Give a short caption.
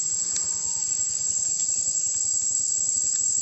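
Steady, high-pitched drone of an insect chorus, unbroken throughout.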